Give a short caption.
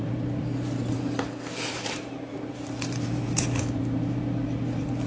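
Stainless steel watch bracelet clicking and clinking as the watch is handled and set down on a table: a handful of sharp metallic clicks.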